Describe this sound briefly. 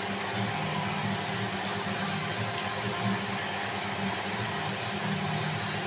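Occasional light clinks of a utensil against a stainless steel pot as cooked rice is spread over the chicken layer of a biryani.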